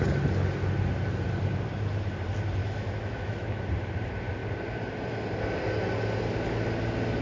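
Low, steady engine rumble with a faint steady whine above it.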